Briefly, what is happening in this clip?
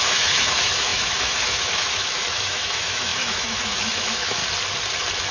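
Pork rib pieces sizzling as they fry in hot oil in a stainless steel wok.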